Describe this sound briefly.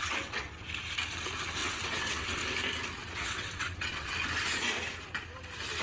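Steel rakes dragging and spreading crushed-stone railway ballast along the track, a continuous irregular clinking and scraping of loose stones.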